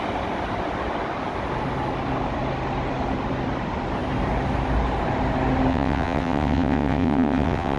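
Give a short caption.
Beech C-99 Airliner's twin Pratt & Whitney PT6A turboprops at takeoff power as it climbs out. A steady rushing engine noise comes first.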